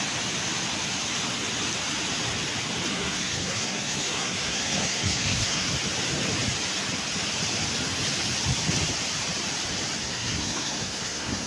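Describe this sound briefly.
Muddy flash-flood water rushing down a rocky stream channel: a loud, steady rush of churning water.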